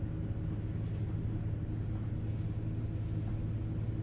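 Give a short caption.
Airliner cabin noise while taxiing after landing: the engines' steady hum with a couple of held low tones.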